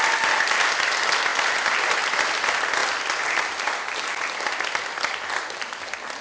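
Audience applauding, a dense clatter of many hands that fades away over the last two seconds or so.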